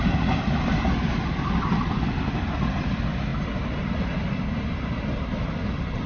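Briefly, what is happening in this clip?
Freight train of container wagons rolling past, the wheels clicking and clattering over the rail joints.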